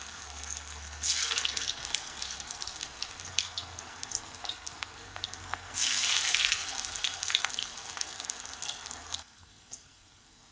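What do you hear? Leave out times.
Kofta balls deep-frying in hot oil in a kadai.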